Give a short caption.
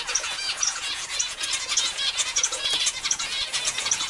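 A flock of zebra finches calling, a dense chatter of many short, high-pitched calls that overlap continuously and dip briefly a few times.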